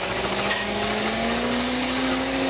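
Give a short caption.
Modified garden-size pulling tractor engines running hard under load while dragging a pulling sled. The first engine holds a steady high-revving note and grows louder.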